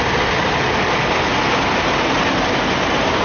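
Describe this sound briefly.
Parked diesel semi trucks idling: a steady low engine hum under broad noise.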